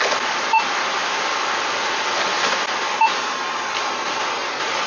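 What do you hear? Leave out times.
Barcode scanner at a self-checkout beeping as items are passed over it.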